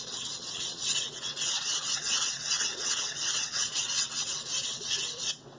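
Stamped-steel nakiri blade scraping back and forth on a 320-grit Shapton Pro whetstone with light pressure, in quick even strokes about four a second, working up a burr on the dull edge. The strokes stop suddenly about five and a half seconds in.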